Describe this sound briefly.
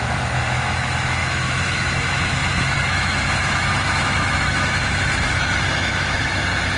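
Diesel farm tractor's engine running steadily as it pulls a boom crop sprayer, with a steady hiss over the engine note.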